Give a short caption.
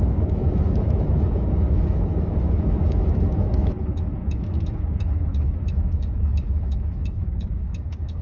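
Road noise heard inside a minivan's cabin while driving: a steady low rumble of engine and tyres.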